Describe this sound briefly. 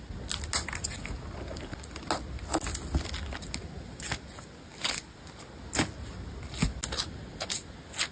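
Close-up handling of tape-covered paper cutouts: scattered, irregular crinkles, clicks and peeling-tearing sounds as the pieces are pressed, smoothed and lifted.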